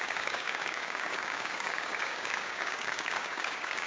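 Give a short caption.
Audience applauding steadily, many hands clapping in a dense, even clatter that runs without a break.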